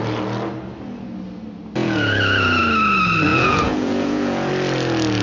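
A car engine running steadily, then, about one and a half seconds in, getting suddenly louder with its pitch falling and rising again, while tyres screech for a second and a half or so.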